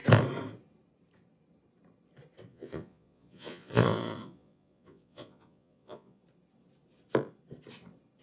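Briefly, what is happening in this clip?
Hand embroidery on cloth stretched taut in a wooden hoop: the needle taps and pops through the fabric and the thread swishes as it is drawn through.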